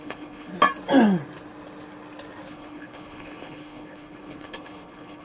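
Frying-pan cooking sounds: a few sharp utensil clicks and a short vocal sound falling in pitch about a second in, over a steady low hum.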